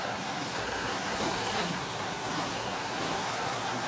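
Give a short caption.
City street traffic.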